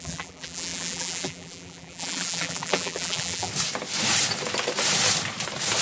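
Twig broom sweeping a dirt floor in repeated scratchy strokes. They start about half a second in and grow louder from about two and a half seconds in.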